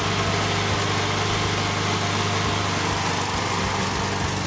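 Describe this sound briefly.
Walk-behind gasoline lawn mower being pull-started.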